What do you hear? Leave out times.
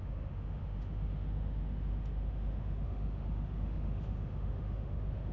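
Truck's diesel engine running steadily while driving, with tyre and road noise, a continuous low rumble.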